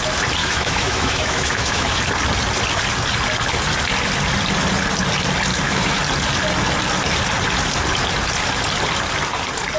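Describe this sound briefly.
Water running steadily in a backyard garden pond.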